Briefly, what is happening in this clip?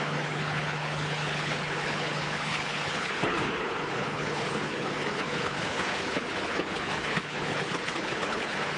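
Scrap metal shredding plant machinery running: a steady motor hum under a dense, continuous grinding noise.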